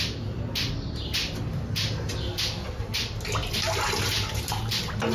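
Water running and splashing over a stainless-steel plate and sink as dishes are rinsed by hand with a sponge. The splashing gets louder and fuller about three seconds in, and there is a sharp knock near the end.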